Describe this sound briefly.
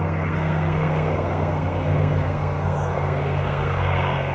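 Single-engine propeller ultralight airplane flying overhead.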